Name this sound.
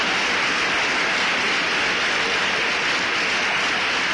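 audience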